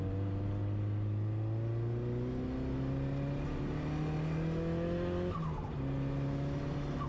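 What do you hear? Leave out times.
Nissan S13's turbocharged SR20DET four-cylinder engine pulling hard, heard inside the cabin.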